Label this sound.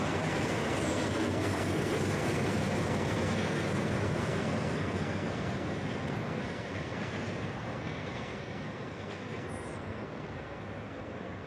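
freight train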